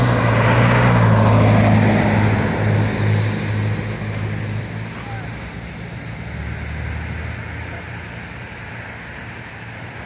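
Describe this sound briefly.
A car passes on the road.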